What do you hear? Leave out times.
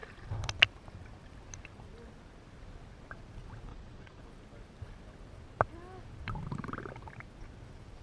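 Swimming-pool water sloshing and splashing close to the microphone, with a few sharp knocks.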